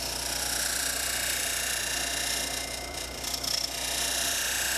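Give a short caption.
Bench buffing machine running steadily with a hum and a thin whine as a potato peeler's steel blade is pressed against its spinning fiber wheel to sharpen the edge. Each pass is a loud, high hissing rasp.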